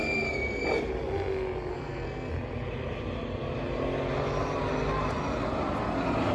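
V8 SuperUtes race utes driving past on the circuit in a pack over a steady engine drone, their engine notes falling in pitch as they go by.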